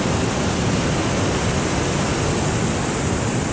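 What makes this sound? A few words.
river rapids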